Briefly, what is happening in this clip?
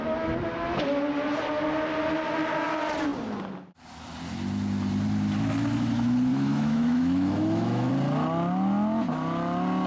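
Several high-performance car engines accelerate hard one after another. Each revs up in a rising pitch and drops back at the gear changes.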